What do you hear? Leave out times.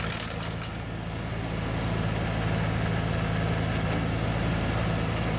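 John Deere 240 skid steer's 2.9 L three-cylinder diesel engine running steadily with a deep hum while the machine drives, turns and works its loader arms.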